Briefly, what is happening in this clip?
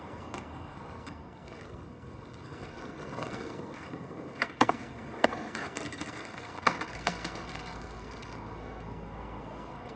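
Skateboard wheels rolling on rough asphalt, with sharp clacks of the board's tail, nose and wheels hitting the ground in three bunches of trick attempts.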